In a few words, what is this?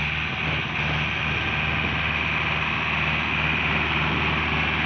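tractor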